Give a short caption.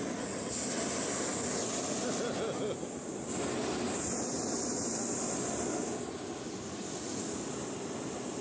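Hot air balloon's twin propane burner firing in a long, steady blast.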